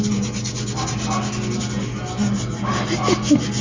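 A small hand file scraping back and forth against the skin of a bare foot in quick, even strokes, several a second.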